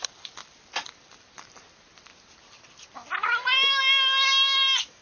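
A cat's long meow that rises at first, then holds one steady pitch for nearly two seconds before cutting off sharply. A few faint clicks come before it.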